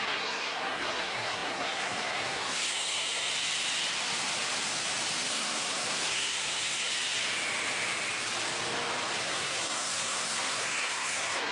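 Loud, steady industrial noise of a hot-dip galvanizing line: a continuous hissing rumble of machinery, changing in character about two and a half seconds in.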